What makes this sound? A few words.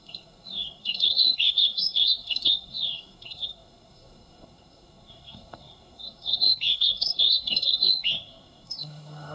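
birds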